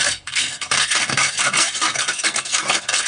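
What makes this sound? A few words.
scraping tool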